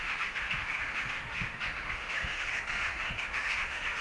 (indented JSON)
{
  "title": "Vrouwvlietpad, Mechelen, België - Kauwtjes Dijkstein",
  "date": "2019-01-19 17:23:00",
  "description": "Thousands of jackdaws in the trees of castle domain Dijkstein",
  "latitude": "51.04",
  "longitude": "4.50",
  "altitude": "2",
  "timezone": "Europe/Brussels"
}